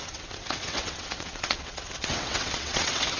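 Eggs and meat sizzling on a hot propane griddle top, a steady crackle with many small pops and spits of fat.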